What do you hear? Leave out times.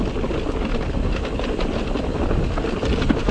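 Electric mountain bike riding over a rough, stony trail: a continuous rush of tyre noise over gravel, with many small rattles and knocks from the bike.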